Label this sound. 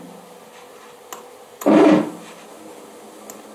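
stepper motor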